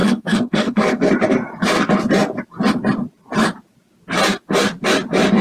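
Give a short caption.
Palette knife scraping oil paint onto a canvas in a run of short, irregular strokes.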